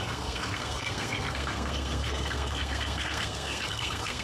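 Liquid all-purpose cleaner pouring from a jug through a plastic funnel into a plastic spray bottle, a continuous trickling pour.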